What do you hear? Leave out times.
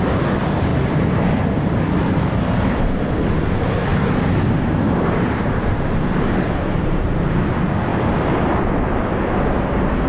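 Jet engine noise from an Airbus A350-900's Rolls-Royce Trent XWB turbofans as the airliner comes in to land.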